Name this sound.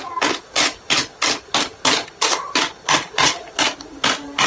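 plastic bag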